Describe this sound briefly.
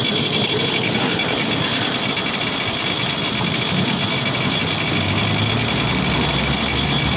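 Small electric draught fan sitting on top of a coal-fired live-steam garden-railway locomotive, running steadily with a faint high whine as it draws up the coal fire. The boiler has not yet raised steam pressure.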